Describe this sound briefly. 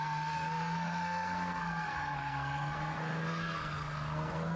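Car doing a burnout.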